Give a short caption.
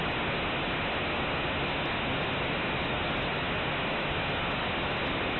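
Blade 180 quadcopter's motors and propellers whirring in flight, picked up by the drone's own onboard camera: a loud, even rushing noise with a faint steady high whine.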